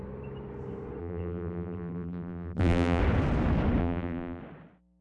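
A steady low drone, then about three seconds in a sudden loud explosion, the detonation of an anti-tank bomb strapped to a dog. The blast rumbles and dies away over about two seconds before cutting off.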